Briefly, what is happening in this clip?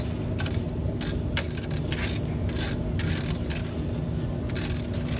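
Metal tongs clicking and scraping against a steel grill grate in quick, irregular strokes as pieces of tripe are turned, over a steady sizzle and a constant low hum.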